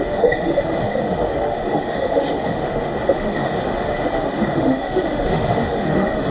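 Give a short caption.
Underwater swimming-pool noise picked up by a submerged camera.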